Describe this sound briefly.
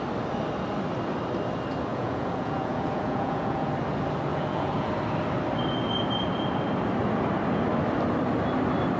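Steady vehicle and street noise: a continuous hum of engines and traffic.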